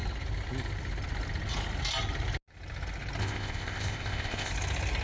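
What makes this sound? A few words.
tractor engine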